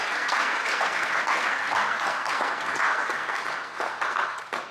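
Audience applauding: a dense patter of many hands clapping at once, thinning out and fading near the end.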